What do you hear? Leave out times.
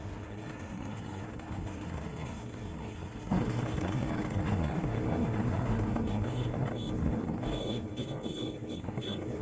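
Motorcycle riding at road speed.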